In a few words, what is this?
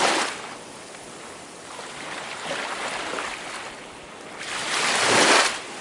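ocean waves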